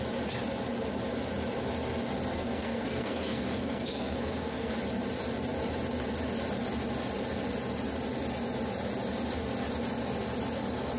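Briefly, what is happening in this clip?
Kitchen tap left running, water pouring steadily into a stainless steel sink.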